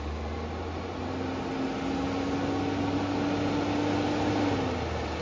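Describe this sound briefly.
Iveco side-loader garbage truck's diesel engine revving up in repeated rising surges as its automated arm lifts and tips wheelie bins.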